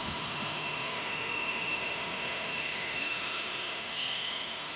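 Table saw running, a faint steady motor drone with a slight swell about three seconds in.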